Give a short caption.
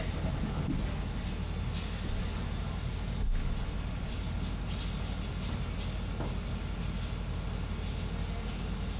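Voron 3D printer printing at high speed: a steady hiss from its fans and fast-moving toolhead over a low hum.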